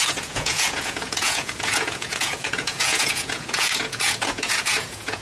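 Hand peeler scraping the skin off an apple in a run of short, uneven rasping strokes.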